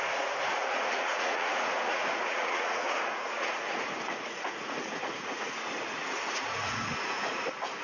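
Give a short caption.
Passenger train coaches running on the track, heard from aboard the moving train: a steady rush of rolling noise and wind with a few sharp clicks of wheels over rail joints.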